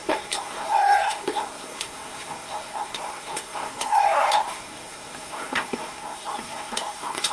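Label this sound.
chicken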